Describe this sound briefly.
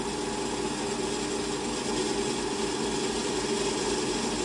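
Metal lathe running with a turning tool cutting the outside diameter of a model-engine cylinder end cap.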